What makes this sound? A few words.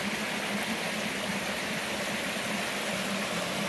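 stream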